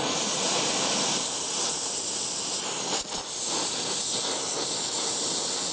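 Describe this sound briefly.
Gas brazing torch flame hissing steadily as it heats cast iron and melts a flux-coated brazing rod into the joint. The gas is set too high, by the welder's own later account.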